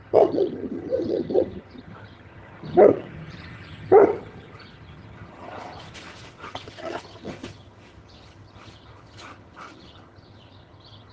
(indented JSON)
{
  "title": "Poznan, Mateckigo road - fenced dog",
  "date": "2014-05-21 19:50:00",
  "description": "a dog sensing my presence from behind a steel sheet gate and a brick wall. jumping around, trying to find a way over the wall or under the gate, baying, panting with anger.",
  "latitude": "52.46",
  "longitude": "16.90",
  "altitude": "97",
  "timezone": "Europe/Warsaw"
}